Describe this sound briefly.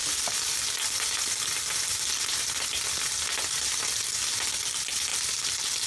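Bacon sizzling in a frying pan, a steady hiss full of fine crackles and spits.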